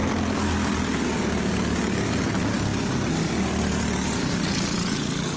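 Several go-kart engines running hard as racing karts pass close by: a steady, rasping engine drone.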